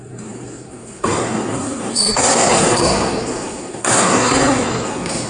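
Badminton racket strikes on a shuttlecock during a doubles rally: three sharp hits a second or two apart, each ringing on in the echo of a large hall.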